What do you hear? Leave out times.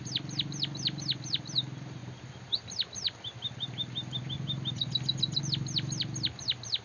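White-headed munia singing.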